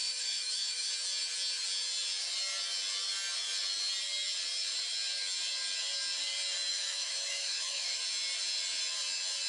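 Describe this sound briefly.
Small electric angle grinder running steadily, its disc grinding the steel side of an old propane tank with a continuous, high-pitched hiss.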